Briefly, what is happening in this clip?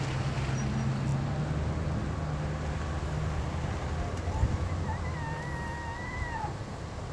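Bull elk bugling: high whistled calls.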